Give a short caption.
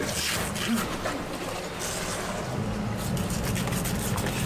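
A fillet knife cutting and scraping through a blackfin tuna on a cleaning table.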